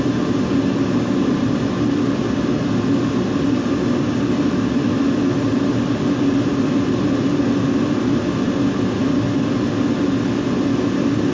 Sound effects > Other mechanisms, engines, machines
Domestic boiler firing up
A domestic floor-heating oil system boiler ignites, runs, and stops when the cycle is complete, and the water starts circulating beneath ceramic floor tiles. The boiler fan kicks in once the fuel starts burning in the chamber.
boiler, ignition, running, starting